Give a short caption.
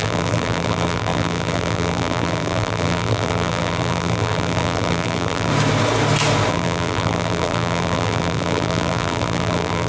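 Steady hum of a rolled-ice-cream cold plate's refrigeration unit. Occasional light clicks and crinkles come from a plastic drink pouch being picked up and handled.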